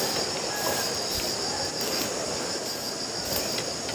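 Steady high-pitched insect chorus droning without a break, with a few faint ticks over it.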